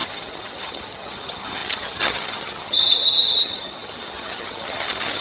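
Referee's whistle: one steady, high-pitched blast of about a second, a little past the middle, signalling that the penalty kick may be taken. Underneath runs a steady outdoor hiss with a few faint knocks.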